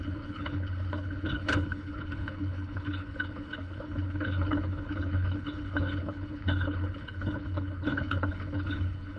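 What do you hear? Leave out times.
Steady running noise of a Massey Ferguson 7485 tractor working a Lemken plough and Vario Pack press through the soil.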